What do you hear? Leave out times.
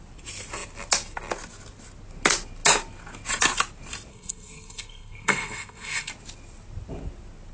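Plastic clicks and short scrapes as a welding helmet's auto-darkening filter cartridge is handled in its lens holder.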